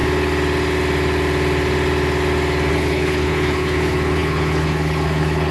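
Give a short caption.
Motor boat's engine running steadily under way, a constant drone with several steady tones.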